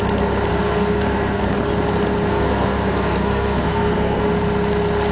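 A 1975 skid loader's engine running at a steady speed as the machine travels, heard close from the operator's seat, with a steady high hum over the engine.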